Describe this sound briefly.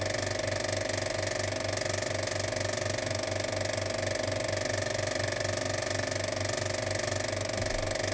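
Steady, fast, even mechanical clatter that runs on unchanged, like a small machine running.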